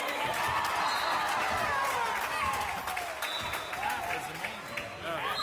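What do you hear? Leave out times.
Basketball game in a gymnasium: a ball bouncing on the hardwood court among players' and spectators' shouts and chatter, with a few short high-pitched squeaks.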